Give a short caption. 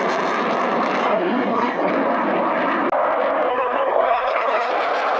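Dassault Rafale's twin Snecma M88 turbofans running in afterburner during a display pass: a loud, steady jet rumble.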